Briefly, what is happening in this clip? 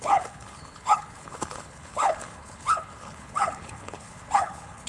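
A dog barking in play.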